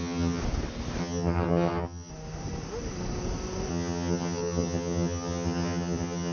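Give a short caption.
Motorcycle engine heard from on board under hard acceleration, its pitch climbing and dropping back several times as it shifts up through the gears, over constant wind rush on the camera microphone.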